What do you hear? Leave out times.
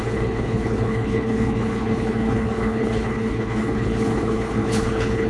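Steady mechanical hum of a running fan, holding one even pitch throughout, with a few faint clicks.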